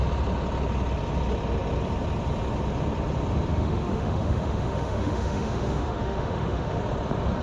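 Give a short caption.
Diesel engines of fire department water tender trucks running as the heavy tankers idle and move, a steady low rumble.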